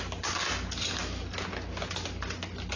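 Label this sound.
chip bag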